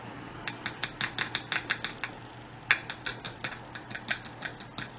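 Two quick runs of light clicking taps, about six a second, with a louder knock about three seconds in, from a plastic loose-powder jar being handled and tapped.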